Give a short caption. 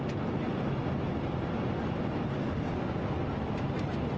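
Steady cabin noise inside an airliner on final approach: the constant rush of the jet engines and airflow past the fuselage, with a few faint clicks.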